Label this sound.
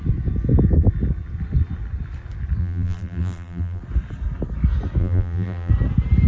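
wind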